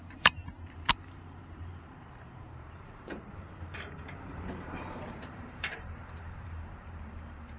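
Sharp metal clicks from handling the new shear bolt and tools at the rotary cutter's gearbox, two loud ones about half a second in and a few lighter ones later, over a steady low hum.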